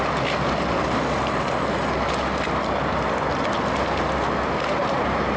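River water lapping against the embankment: a steady wash with scattered small splashy ticks, over a steady low hum.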